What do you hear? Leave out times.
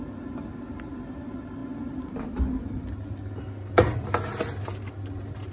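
Chopped onion and parsley sautéing in a saucepan, giving a steady sizzle over a low hum.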